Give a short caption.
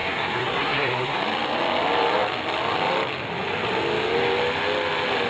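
Several demolition derby cars' engines running loud at once, revving up and down as the cars drive and ram each other.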